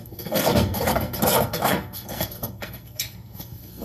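Oven light fixture being screwed in by hand: irregular short scrapes and clicks of glass turning against the socket's metal threads.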